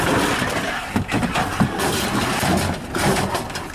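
Rummaging through discarded computer hardware in a dumpster: a metal tower case and other junk being shifted, scraping and rattling against each other in a loud, continuous noisy clatter.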